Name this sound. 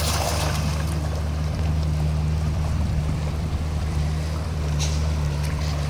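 cast net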